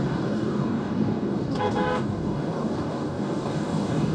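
Steady road and engine noise inside a moving Maruti Suzuki Alto 800's cabin, with one short car horn honk about two seconds in.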